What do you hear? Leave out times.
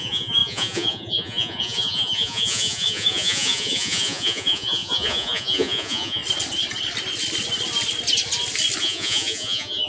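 Water scooped from a bucket with a plastic dipper and splashed over bicycles being washed, in repeated splashes.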